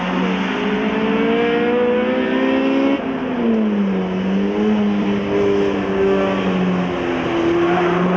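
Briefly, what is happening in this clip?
Small hatchback race car engines running hard on a short oval.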